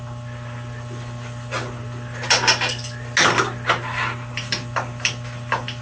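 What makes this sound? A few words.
drill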